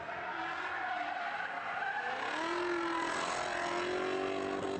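Drift car engine revving hard while its tyres squeal and skid through a slide. The engine pitch rises about two seconds in and then holds high, and the tyre noise grows louder in the second half.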